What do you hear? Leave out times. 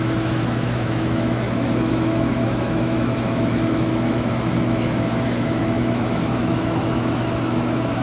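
Steady machinery hum: a strong low drone with a few fainter held tones above it over an even hiss.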